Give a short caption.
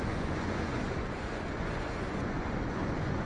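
Steady rushing wind noise on the onboard camera of a Thermik XL RC glider in flight, with no motor tone.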